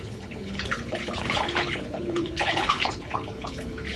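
Bath water splashing and sloshing in irregular bursts as a baby's back is scrubbed and washed by hand.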